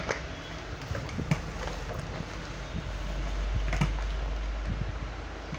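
A few sharp clicks and knocks of plastic and metal parts as a children's tricycle's rear wheel and plastic hub are fitted onto its steel axle, over a steady low hum.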